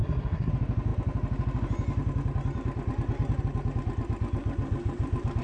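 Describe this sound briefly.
Royal Enfield motorcycle engine running steadily while riding, rising and falling with the throttle.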